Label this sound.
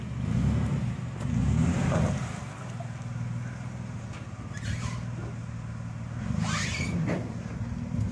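SUV engine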